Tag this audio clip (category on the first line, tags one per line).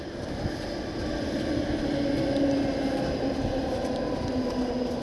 Soundscapes > Urban
recording
tram
Tampere